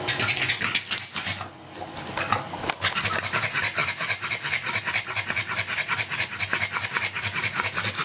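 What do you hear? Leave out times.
Pug panting fast and steadily, overheated after a walk.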